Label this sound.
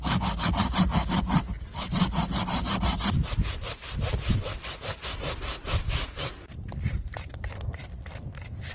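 hand saw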